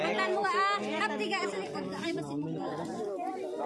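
Several people talking at once, their voices overlapping in a steady babble.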